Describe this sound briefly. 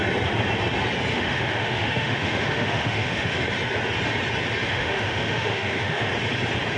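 Express train hauled by a WAP7 electric locomotive passing close by at speed.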